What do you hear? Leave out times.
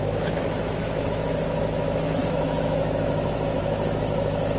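Diesel engines running steadily: a JCB 3DX backhoe loader working its front loader bucket of soil next to an Eicher tractor. Faint high squeaks come and go.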